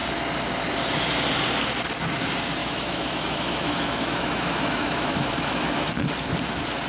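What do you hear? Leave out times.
Shark vacuum cleaner running over carpet, mic'd close, its motor and brushroll making a steady whine while beads, buttons and grit crunch and rattle as they are sucked up, with a few sharper crunches scattered through.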